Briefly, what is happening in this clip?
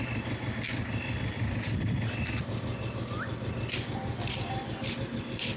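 Crickets chirping steadily in the night air.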